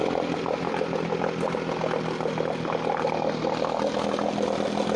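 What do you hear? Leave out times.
Johnson 6 hp two-stroke outboard motor running.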